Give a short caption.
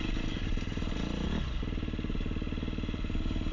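Two-stroke 250SX dirt bike engine running under the rider, revs rising and falling repeatedly as it is ridden over the course, with some clatter.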